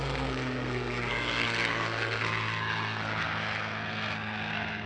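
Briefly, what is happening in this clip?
Rolls-Royce Merlin V12 engines of Spitfire and Hurricane fighters on low flybys, each engine note dropping in pitch as the aircraft passes.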